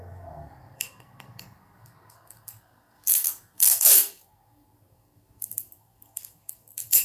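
Sticky tape pulled off a roll in two short, loud rips about three and three and a half seconds in, followed by a few lighter clicks and crackles as the tape is handled.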